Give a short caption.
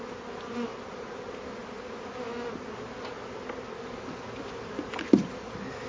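Honeybees buzzing in a steady hum around newly opened hives as nucs are installed.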